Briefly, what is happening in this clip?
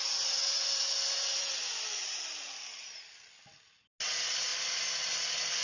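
Angle grinder with a cut-off disc cutting into a steel motorcycle exhaust silencer: a steady high whine with a grinding hiss.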